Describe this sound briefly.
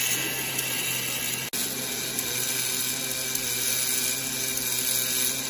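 Wire-fed arc welding by an automatic hydraulic cylinder rod welding machine: steady arc noise over a low machine hum.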